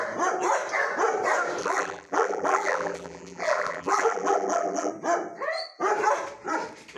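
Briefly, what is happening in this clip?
Dogs barking almost nonstop in shelter kennel runs, bark after bark overlapping.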